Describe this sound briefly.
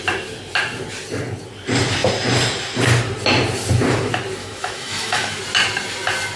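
Wooden rolling pin rolling and knocking on a round wooden board as a stuffed puran poli is rolled out thin: irregular soft knocks and rubbing.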